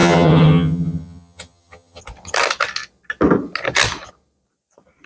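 Steyr M95 long rifle in 8x50R Mannlicher firing a single shot, the report dying away over about a second. It is followed by a few sharp metallic clacks between about two and three and a half seconds in as the straight-pull bolt is worked.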